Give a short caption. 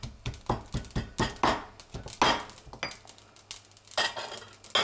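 Stone pestle pounding in a black stone mortar, crushing garlic cloves.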